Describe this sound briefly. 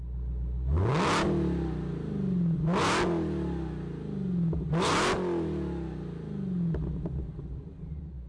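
Dodge Challenger Demon 170's supercharged 6.2-litre V8 accelerating and revving.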